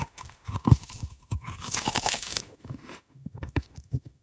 monster bite
this sound can be used in a horror or a creature scene. its perfect for a giant creature
horror, bite, eating, giant, monster, creature, squish, crunch